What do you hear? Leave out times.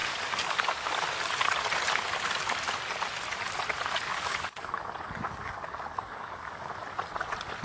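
Dense, continuous splashing and churning of water from a packed crowd of catfish thrashing at the surface in a feeding frenzy, heard as an unbroken hiss of countless small splashes.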